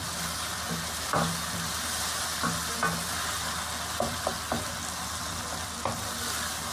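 Onion-tomato masala sizzling as it is stirred in a non-stick wok with a spatula, the spatula scraping and lightly knocking against the pan at irregular intervals. The masala is fried down (bhuna) and cooked through.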